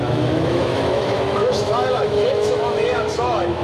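Two dirt-track speedway saloon cars racing side by side with their engines held hard down at a steady high note that sinks slightly as they run down the straight.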